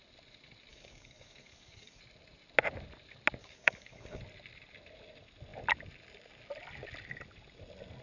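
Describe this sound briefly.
Muffled underwater sound from a camera held beneath the surface: low, uneven swishing of water moving past it, with scattered sharp clicks and knocks.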